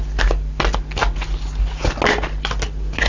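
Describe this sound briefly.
A deck of tarot cards being shuffled by hand.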